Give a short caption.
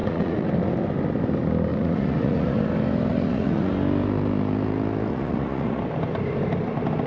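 A stream of motor scooters riding past one after another, their small engines revving and pulling away. The engine pitches rise and fall as each scooter passes, over a steady, continuous engine noise.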